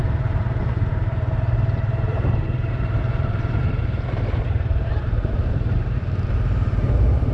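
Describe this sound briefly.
Steady wind rumble on the microphone mixed with road and engine noise from riding along a paved road.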